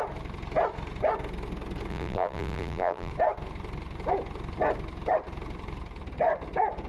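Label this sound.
dog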